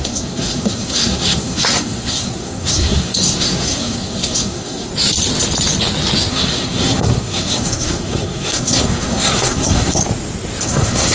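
Boston Terrier puppy playing and rolling on carpet and a fabric tree skirt: scattered scuffling and rustling with light metallic jingles from its collar, and a few soft thumps.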